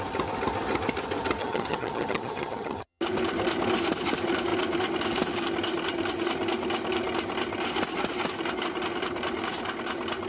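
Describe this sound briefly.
1912 Davis two-cylinder opposed stationary gas engine running steadily with a rapid beat of firing strokes.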